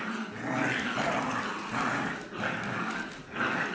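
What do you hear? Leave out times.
A Labrador mix and a six-week-old Golden Retriever puppy growling in play as they tug against each other on a rope toy. The growling is loud and goes on almost without pause, broken into many short bursts.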